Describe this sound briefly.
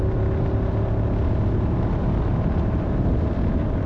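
Motorcycle engine running under way, its pitch rising and falling with the throttle, under heavy wind noise on the microphone.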